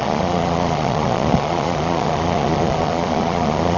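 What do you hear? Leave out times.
Electric fan running steadily: an even whoosh with a low hum.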